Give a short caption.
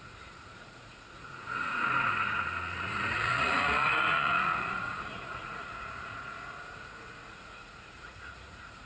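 Rally car passing on a gravel stage: the engine note dips.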